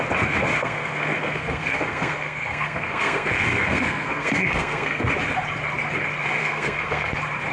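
Cavers crawling over rock: scattered scrapes, shuffles and knocks of suits and a tackle bag against stone, with a louder cluster about three seconds in. Under it runs a steady hiss and low hum.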